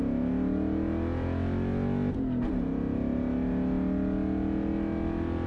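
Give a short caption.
Cammed 1996 Mustang GT's 4.6-litre V8 running through long-tube headers, a catless off-road H-pipe and Borla Stinger mufflers, heard from inside the cabin. It pulls hard through the gears.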